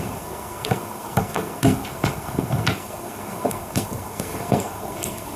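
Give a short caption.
K'nex plastic rods and connectors clicking as they are handled and snapped together: faint, scattered clicks at irregular intervals.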